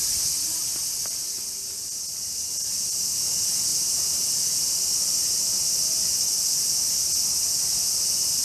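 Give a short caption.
A dense chorus of cicadas.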